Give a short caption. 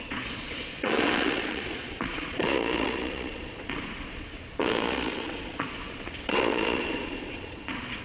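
Tennis rally: the ball is struck by rackets and bounces on the court.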